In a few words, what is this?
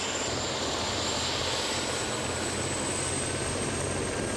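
helicopter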